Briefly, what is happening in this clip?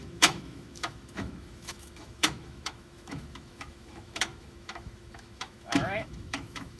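Irregular metallic clunks and knocks as a rusty, hub-riveted front brake drum is rocked and tugged on its spindle.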